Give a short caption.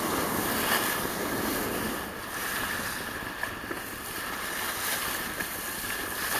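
Sea water rushing and splashing past a sailing yacht's bow under way, with wind buffeting the microphone.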